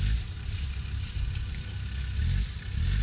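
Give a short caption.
Off-road 4x4's engine revving hard under load. It starts lower, with a few knocks.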